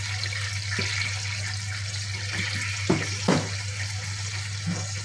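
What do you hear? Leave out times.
Whole spices and garam masala sizzling in hot oil with a little water in a metal pot: a steady hiss.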